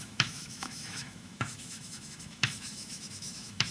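Chalk writing on a blackboard: about six sharp, irregularly spaced taps as the chalk strikes the board, with faint scratching strokes between.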